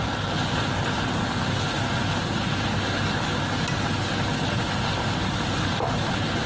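Steady drone of a kitchen exhaust fan over vegetables frying in a pan, with two light knocks about three and a half and five and a half seconds in.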